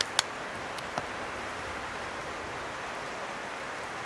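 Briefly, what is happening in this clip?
Outdoor ambience: a steady rushing hiss.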